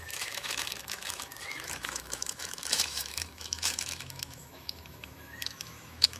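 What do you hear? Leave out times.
Clear plastic packaging bags crinkling and rustling as they are handled and opened to unwrap hard plastic roof-rack crossbar parts.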